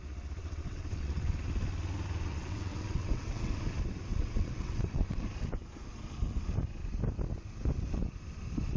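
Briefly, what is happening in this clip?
Kawasaki Versys-X 300's parallel-twin engine running as the motorcycle is ridden over a rough gravel and dirt track, with frequent short knocks and rattles from the bumps.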